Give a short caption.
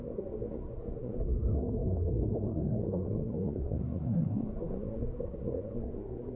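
Scuba regulator breathing heard underwater.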